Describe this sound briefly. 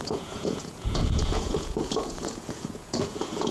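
A spatula stirring roasted sweet potato cubes and chicken sausage in a large stainless steel mixing bowl: faint, irregular scrapes and taps as the food is turned over, with a few soft low thumps.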